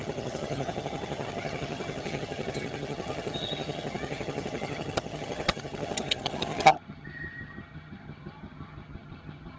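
A small engine running steadily with a fast, even throb, with a few sharp clicks near its end. It cuts off abruptly with a loud pop about seven seconds in, leaving a much quieter, duller background.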